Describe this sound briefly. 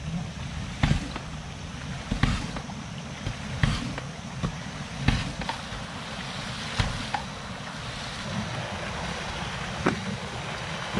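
Hydraulic ram pump working.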